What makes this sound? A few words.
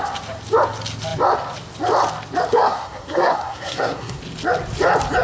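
dog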